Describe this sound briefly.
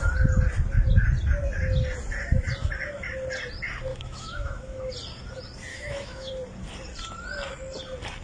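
Birds chirping and calling.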